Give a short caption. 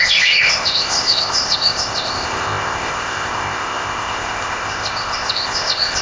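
Songbird singing two phrases of quick, high, repeated notes.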